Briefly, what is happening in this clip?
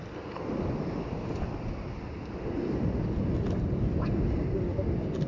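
Sea surf washing over shore rocks, mixed with wind buffeting the microphone.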